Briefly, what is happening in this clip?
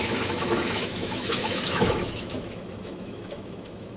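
Kitchen tap running into a sink, water splashing as sauce is rinsed off hands.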